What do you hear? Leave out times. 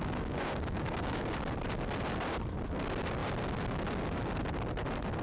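Strong wind buffeting a handheld camera's microphone: a loud, steady rushing noise that covers everything else.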